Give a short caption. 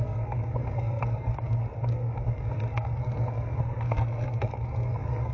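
Steady low rumble from a handlebar-mounted GoPro Hero 4 in its housing as a bicycle rolls over wet pavement, made up of road vibration and wind noise.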